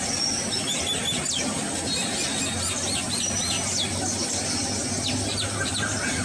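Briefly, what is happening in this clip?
Birds chirping and calling: many short, high, squeaky notes and brief whistles over a steady outdoor hiss.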